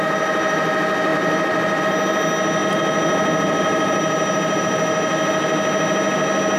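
Helicopter in flight heard from inside the cabin: a steady drone with a constant high whine.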